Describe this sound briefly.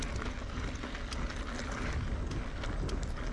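Wind rushing over a chest-mounted action camera's microphone as a 2017 Kona Honzo hardtail mountain bike rolls along a dirt singletrack, with steady tyre noise and many small rattles and clicks from the bike.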